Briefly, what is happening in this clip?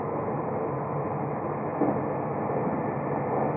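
Steady running noise of the Super Kamui electric limited express heard from inside the passenger cabin at speed.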